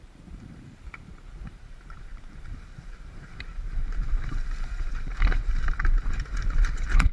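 Mountain bike riding downhill through tall grass, with tyres brushing through the vegetation and wind rumbling on the microphone, getting louder as it picks up speed about halfway through. Sharp rattles and clacks from the bike over rough ground near the end.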